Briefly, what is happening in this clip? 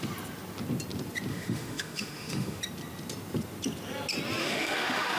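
Badminton match sound: irregular sharp strikes of rackets on the shuttlecock and shoes squeaking and thudding on the court.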